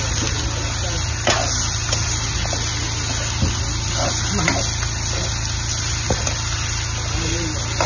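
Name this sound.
frying food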